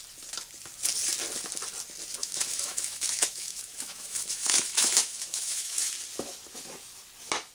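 Packaging on a small card-game box crinkling and tearing as it is unwrapped and opened, with louder crackling about four seconds in and a couple of short sharp snaps near the end.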